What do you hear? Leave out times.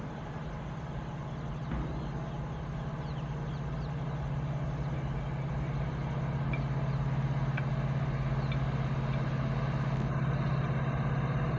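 EMD WDP-4D diesel locomotive's two-stroke engine running under load as it approaches with an express.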